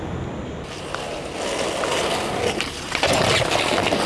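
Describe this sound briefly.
Skateboard wheels rolling over pavement.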